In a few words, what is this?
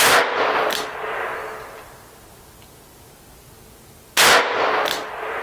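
revolver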